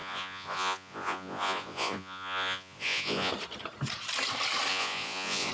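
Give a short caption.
Plastic jerry can and buckets being handled, with scattered knocks and scrapes.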